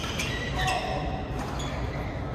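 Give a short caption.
Badminton rally in a large hall.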